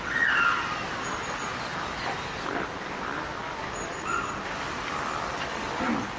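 Birds calling over a soft steady hiss from a steam locomotive's escaping steam, with one louder call about half a second in.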